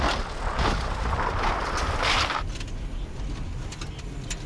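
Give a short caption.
Ford Crown Victoria V8 engine running hard under racing load on a loose dirt and gravel course, mixed with tyre and gravel noise. The sound changes abruptly a few times.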